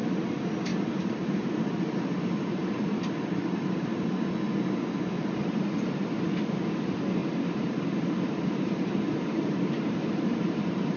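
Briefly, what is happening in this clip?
Airbus A320 cabin noise on final approach, heard from a seat beside the wing: a steady rush of airflow and engine hum.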